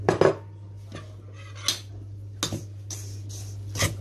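Sharp clinks of kitchenware against a stainless-steel mixing bowl as dry semolina is tipped in. There are five or six knocks, with the loudest cluster about half a second in and the rest spaced out after it.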